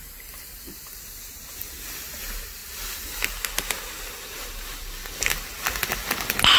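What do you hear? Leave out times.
Protective plastic film being peeled off a pen tablet's drawing surface: a faint hiss of the film lifting.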